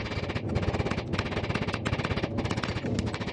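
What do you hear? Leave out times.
Hand hammer striking a red-hot steel bar on an anvil.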